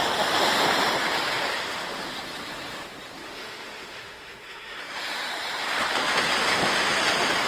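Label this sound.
ocean waves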